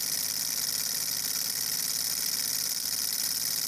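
Small Stirling hot-air engine model running steadily: an even, fast mechanical whir and rattle of its spinning flywheel, piston and linkage, over a steady high hiss.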